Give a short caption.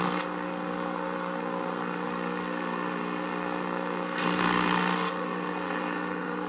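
Steady electrical hum with a buzzy stack of overtones from the loudspeaker of a Philips R17T530 hybrid valve television.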